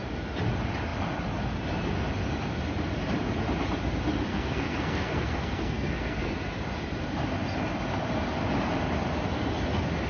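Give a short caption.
Union Pacific manifest freight train's cars rolling past on the rails: a steady, loud rumble of wheels on track.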